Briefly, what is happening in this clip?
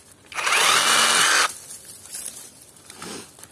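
Parkside Performance PSSAP 20-Li D5 cordless sabre saw (reciprocating saw) running in three short bursts as its blade cuts through small tree stems at ground level.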